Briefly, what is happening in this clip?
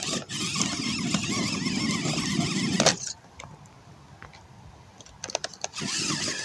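Redcat RS10 RC rock crawler's electric motor and drivetrain whirring in bursts as it is driven while wedged in a narrow crack, trying to crawl out.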